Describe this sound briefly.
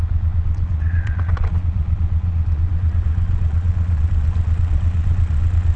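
Motorcycle engine running steadily at a constant road speed, a continuous low drone without revving.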